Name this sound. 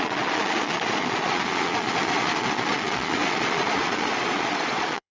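ocean waves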